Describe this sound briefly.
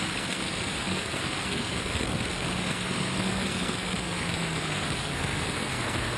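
Race car engine running hard at speed, mixed with heavy wind and road noise on a camera mounted outside the car.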